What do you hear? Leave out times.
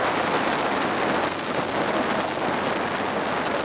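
Steady wind rush over the microphone of a Suzuki SV650 at road speed.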